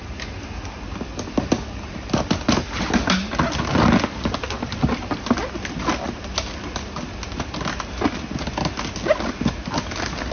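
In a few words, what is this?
water splashing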